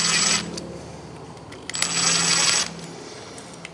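Cordless impact driver running in two bursts of about a second each, backing out the float-bowl screws of a Nikki carburetor.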